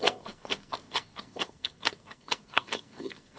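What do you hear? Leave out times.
Close-miked mouth sounds of chewing a mouthful of jajangmyeon (black bean sauce noodles).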